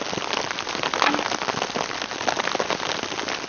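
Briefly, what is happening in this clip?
A steady patter of heavy, wet falling snow landing on tent fabric and the ground around it. It is broken by a few sharp knocks.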